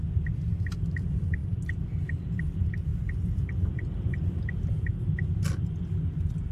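Steady low rumble of a car heard from inside the cabin, with a rapid run of short, evenly spaced high ticks, about three a second, that stops about five and a half seconds in. A single sharp click follows just after.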